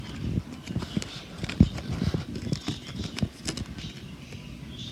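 Hands handling clear plastic packaging and a cardboard box: faint, irregular crinkling and tapping, with a soft thump about two seconds in.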